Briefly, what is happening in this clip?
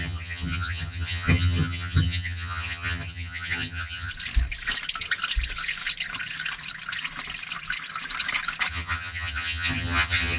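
Water running and dripping, a steady hiss, broken by many irregular dull thumps and knocks as drain-cleaning equipment and a pan of sludge are handled at the sink.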